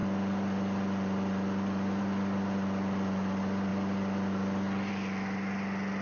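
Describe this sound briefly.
Tecumseh LEV120 four-stroke engine on a walk-behind lawn mower catching and coming up to speed.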